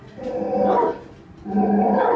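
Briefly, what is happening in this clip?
Recorded guard-dog growling and barking played through a television's speakers.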